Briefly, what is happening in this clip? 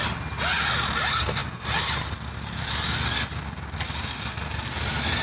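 WLtoys 10428-A electric RC rock crawler driving.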